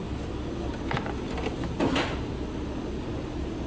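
Steady hum of fast-food kitchen equipment and ventilation, with two short clatters of pans and utensils at the sandwich station, the louder one about two seconds in.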